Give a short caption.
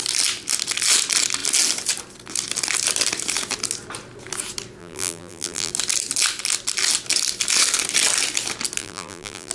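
Foil trading card pack wrappers being torn open and crinkled by hand. They crackle in repeated bursts with short lulls between.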